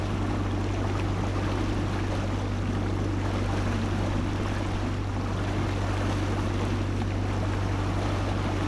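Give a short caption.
A small tugboat's engine running steadily under way, a low droning hum, with water rushing and churning in the wake.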